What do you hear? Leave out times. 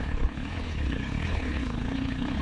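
Enduro dirt bike engine running on a trail.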